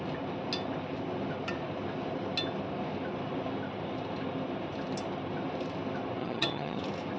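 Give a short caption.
A steady hum runs under the kitchen.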